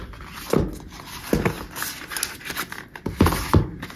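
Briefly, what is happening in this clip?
Cardboard phone box and paper packaging being handled: lid and inner tray lifted and slid, paper leaflets and a wrapped USB-C cable pulled out. Irregular sharp clicks, scrapes and crinkling rustles.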